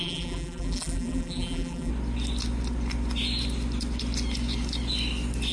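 Nestling birds giving short, high-pitched begging chirps, repeated about every second, over a steady low hum. Light clicks of the stirring stick against the small plastic cup of hand-feeding formula come in between.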